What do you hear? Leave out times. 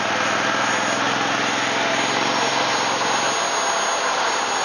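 Lockheed C-5B Galaxy's TF39 turbofan jet engine running, a steady rushing hiss with a high whine held on several fixed pitches.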